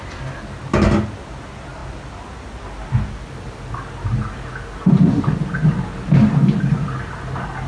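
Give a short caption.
Utensil clinking and scraping against a pan as a thick red wine gravy is stirred.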